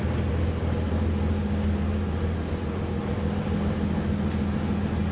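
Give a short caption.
Houseboat engine running steadily under way, a loud, even low drone heard from inside the boat's wooden cabin.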